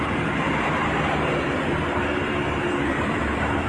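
Dump truck's diesel engine running steadily with road noise, heard from inside the cab while driving.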